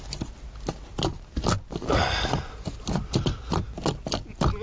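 Hands rustling and pushing through fiberglass attic insulation, with a run of irregular sharp clicks and taps from handling things close to the microphone.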